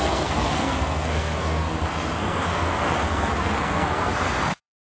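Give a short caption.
Vintage tram passing close by and pulling away along the street track: a steady rumble of wheels on the rails over a low motor hum.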